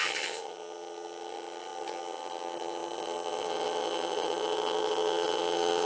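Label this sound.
palm nailer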